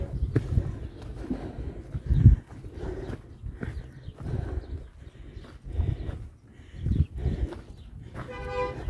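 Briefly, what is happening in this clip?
Footsteps crunching along a dusty dirt and stone path.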